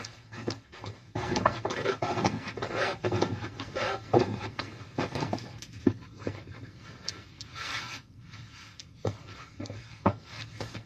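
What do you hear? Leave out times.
Long, thin wooden rolling pin (oklava) rolling dough out thin on a floured wooden board: repeated rubbing strokes, with sharp knocks now and then as the pin strikes the board.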